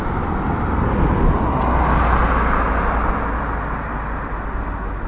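Airbus A380's four jet engines heard from far off on landing approach: a steady, noisy roar that swells a little about two seconds in and then eases, with wind rumbling on the microphone.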